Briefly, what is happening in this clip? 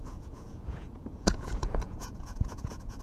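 Close handling noise on the wet camera.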